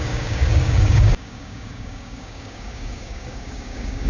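A loud low rumble stops abruptly about one and a half seconds in. After it comes the steady low drone of a truck engine, heard from inside the cab while driving.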